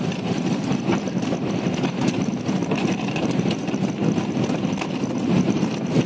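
Car tyres rolling over a rough gravel-and-stone dirt track, heard from inside the cabin: a steady low rumble with irregular clicks and pops of stones under the tyres.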